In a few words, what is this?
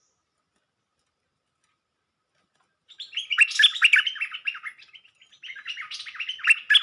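bulbul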